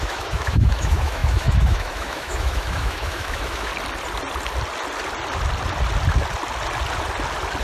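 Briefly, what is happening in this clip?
Small rocky mountain stream gurgling steadily over stones, with occasional low thumps.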